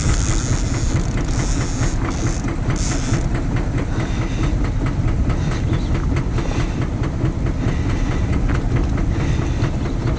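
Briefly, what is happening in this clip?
Fishing boat's engine running steadily with a low, fast-pulsing rumble.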